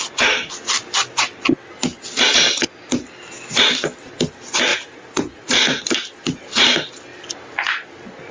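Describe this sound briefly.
Watermelon being cut on a wooden board: a quick run of sharp chops and knocks.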